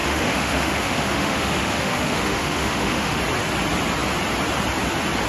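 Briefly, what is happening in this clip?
Heavy storm rain falling: a steady, even hiss.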